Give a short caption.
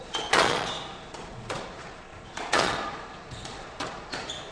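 Squash ball being hit back and forth in a rally.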